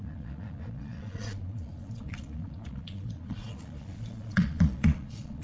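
Wooden spoon stirring a thick stew in an enameled cast-iron Dutch oven, with soft scrapes over a steady low hum. About four and a half seconds in the spoon knocks sharply against the pot three times, followed by a brief scraping hiss near the end.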